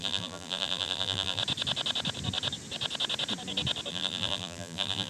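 P-SB7T Spirit Box sweeping through FM radio stations, giving a rapid, choppy stutter of static and broken radio fragments. The ghost hunters read one snatch as the Czech word "mnoho" ("many").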